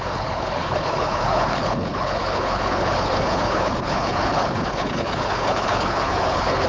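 Mack R-model dump truck's diesel engine running under light load as the truck pulls slowly away, a steady low engine note that grows a little louder about one and a half seconds in.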